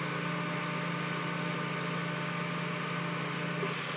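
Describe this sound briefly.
Small petrol engine running a six-blade grass chopper at a steady speed, its note sagging briefly a few times as grass stalks are fed into the cutter.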